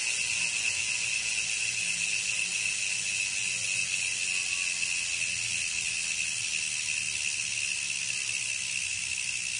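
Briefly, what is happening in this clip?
Bicycle rear freehub freewheeling: the ratchet pawls click so fast that they blend into a continuous high buzz.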